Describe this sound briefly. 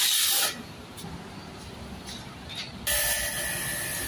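Pressure washer spraying water in short bursts of hiss.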